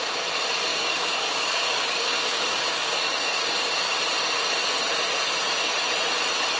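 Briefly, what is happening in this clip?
Steady in-flight cabin noise of a Cessna Citation XLS business jet on approach: an even rush of airflow mixed with the hum of its twin turbofan engines, with faint steady high tones over it.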